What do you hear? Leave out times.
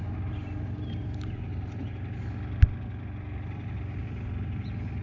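A motor idling steadily, a low even hum.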